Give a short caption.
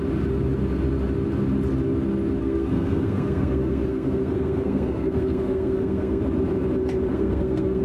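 Cabin sound of a De Havilland Canada Dash 8 Q400 turboprop taxiing: its Pratt & Whitney PW150A engines and propellers drone steadily with a hum of several held tones.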